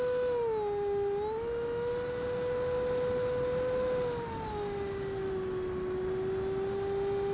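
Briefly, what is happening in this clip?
The 80mm electric ducted fan of a Freewing Avanti RC jet whining, its single pitch sliding with throttle.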